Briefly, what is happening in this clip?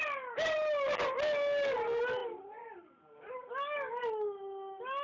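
Siberian husky "talking".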